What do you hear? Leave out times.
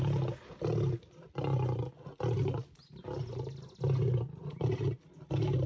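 Lions growling and snarling in a contest over an impala kill in a tree.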